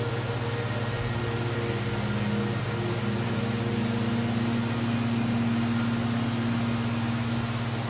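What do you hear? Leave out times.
Waterfall: a steady, unbroken rush of falling water with a strong low rumble under it.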